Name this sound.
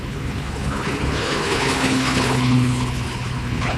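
scooter engine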